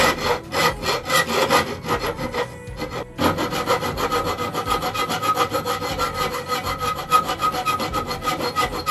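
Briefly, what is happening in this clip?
Steel hand file scraping back and forth over old rusted iron knuckles held in a vise, in quick repeated strokes.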